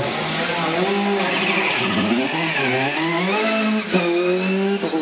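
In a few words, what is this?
race car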